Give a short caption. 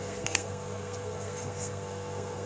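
Hands crumbling and squishing baking soda shots soaked in cola: faint, scattered crunches and wet squishes over a steady electrical hum.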